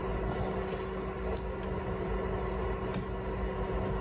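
A steady low hum, with two faint clicks about a second and a half apart as fingers work at the plug of the old door puddle light.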